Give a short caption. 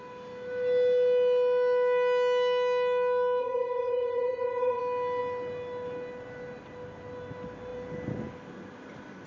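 Outdoor warning siren sounding a steady single tone, heard from inside a moving car.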